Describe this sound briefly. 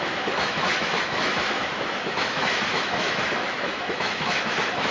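JR Freight EH500 electric locomotive passing close by at the head of a long freight train of Taki 1000 oil tank wagons.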